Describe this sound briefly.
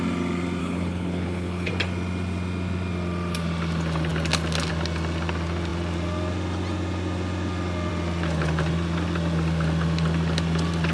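Hitachi EX120 crawler excavator's diesel engine running steadily under hydraulic load, its pitch dipping slightly as the boom and arm work.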